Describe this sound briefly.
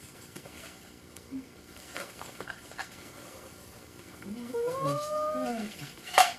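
Light clicks and rustles of toy packaging being handled.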